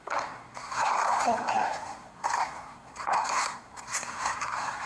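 A polystyrene foam tray being handled on a work table: a handful of separate scrapes and crunches, several starting with a sharp click, the longest about a second in.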